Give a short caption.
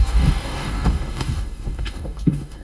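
Irregular knocks and thuds around a parked car with its doors open, over a low rumble of movement.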